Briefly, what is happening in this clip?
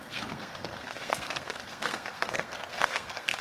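Rain falling steadily, with footsteps climbing wet wooden stairs onto a wooden boardwalk: irregular knocks and taps over an even hiss of rain.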